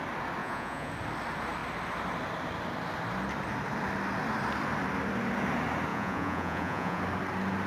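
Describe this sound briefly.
Road traffic noise: a steady hiss of tyres and engines.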